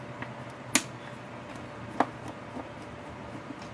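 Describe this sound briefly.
Phillips screwdriver working screws out of a ghost box's top panel: a handful of scattered sharp metal clicks and ticks.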